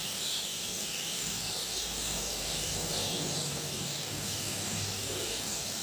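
Discs of wheat-flour thattu vadai dough deep-frying in a kadai of hot oil: a steady sizzle and bubbling.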